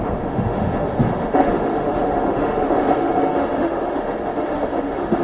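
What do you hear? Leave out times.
Diesel train running along the track: a steady rolling rumble of wheels on rail, with occasional clicks from the track.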